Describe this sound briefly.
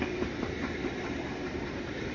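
Container freight train wagons rolling past: a steady rumble of wheels on rail.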